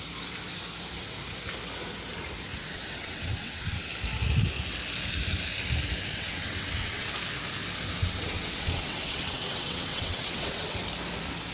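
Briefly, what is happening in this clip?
Steady faint hiss of outdoor background noise.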